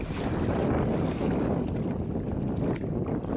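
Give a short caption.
Shallow water splashing and sloshing as a German shepherd paws and digs at the bottom, with wind buffeting the microphone.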